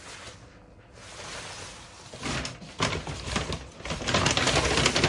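Clothing being handled: rustling fabric and light scrapes and knocks, starting about two seconds in after a quiet stretch and going on to the end.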